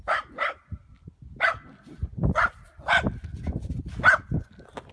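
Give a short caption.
A dachshund barking again and again: about fifteen short, sharp barks in irregular bunches.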